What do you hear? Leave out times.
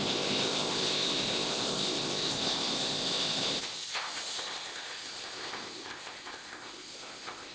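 Steady, loud hissing whir from the chain-reaction machine's moving parts.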